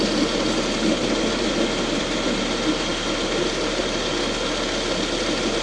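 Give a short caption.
A fire truck's engine idling, heard from inside its cab, mixed with the steady running noise of a rapid-transit train passing through the street crossing in front. The sound stays even throughout, with no siren or horn.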